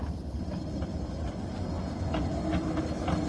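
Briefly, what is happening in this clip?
Ride-on 5-inch-gauge garden railway train running along its track: a string of sharp clicks from the wheels over the rails, coming faster and louder as it approaches, over a low steady hum.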